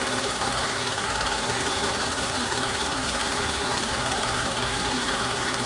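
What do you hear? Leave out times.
Super 8 film projector running: a steady mechanical whir with a constant hum.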